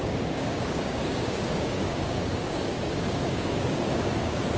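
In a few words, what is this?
ocean waves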